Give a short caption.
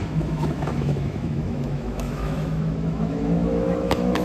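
A motor vehicle engine running and speeding up.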